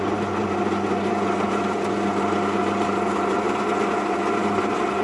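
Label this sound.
drill press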